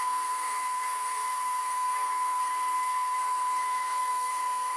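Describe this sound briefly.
Cordless DeWalt drill spinning a QEP Brutus water-cooled porcelain tile bit through porcelain tile, with a steady high-pitched whine over the grinding.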